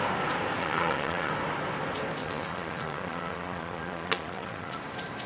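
Outdoor ambience: a steady low rumble with many short, high chirps scattered through it, and a single sharp pop about four seconds in.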